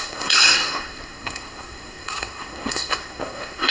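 A person chewing a mouthful of stir-fried vegetables, with faint wet mouth clicks. A metal fork clinks sharply against a ceramic plate twice, about half a second in and near the end, each clink ringing briefly.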